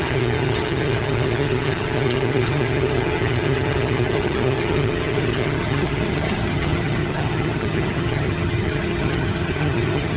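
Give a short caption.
Combine harvester running steadily while it cuts wheat, heard from inside the cab: an even engine-and-machinery drone with a held low hum, and faint light ticks now and then.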